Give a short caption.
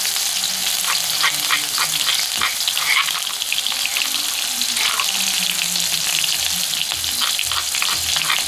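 Chili, garlic and shallot paste with lemongrass sizzling in hot oil in a wok as it is sautéed and stirred, with many small crackles and pops.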